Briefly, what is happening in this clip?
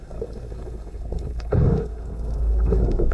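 Water heard through a submerged camera: a low rumble with scattered knocks and bubbling.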